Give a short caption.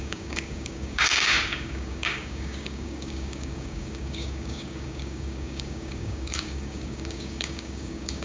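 Small plastic glue sticks being handled: caps pulled off and the sticks twisted up, giving sparse quiet clicks and taps.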